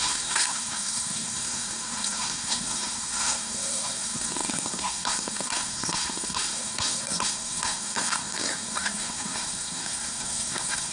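A knife chopping into a large vetki (barramundi): seven sharp strikes in quick succession, about two and a half a second, starting about halfway through, over a steady high-pitched hiss.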